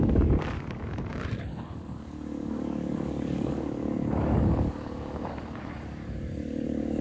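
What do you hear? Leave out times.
Motorcycle engine running while riding.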